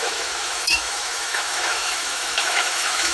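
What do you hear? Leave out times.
Plantain slices deep-frying in hot oil: a faint, steady sizzle with small crackles.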